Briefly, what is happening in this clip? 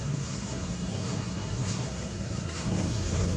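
A motor vehicle passing.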